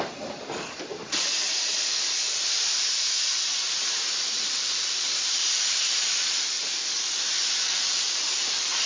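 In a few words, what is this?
steam locomotive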